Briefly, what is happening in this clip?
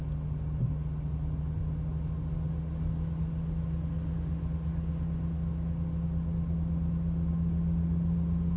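Steady low road and engine rumble inside a moving car's cabin.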